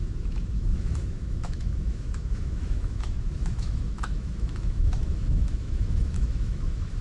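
Wind rumbling on the microphone, with irregular light clicks scattered throughout.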